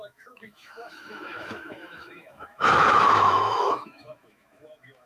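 A person's loud, breathy exhale, about a second long and close to the microphone, just after the middle, among faint talk.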